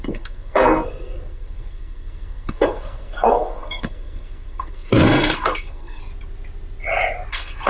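A person making a string of about eight short, sharp throat noises, each a second or so apart, with the loudest about four and a half seconds in.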